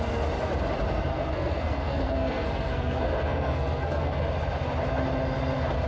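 Long Island Rail Road passenger train of bilevel coaches passing steadily, the wheels running on the rails.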